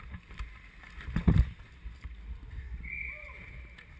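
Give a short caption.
Ice hockey play heard from a skating player's camera: skate blades scraping the ice and sharp clacks of sticks and puck, over a low rumble of movement on the microphone.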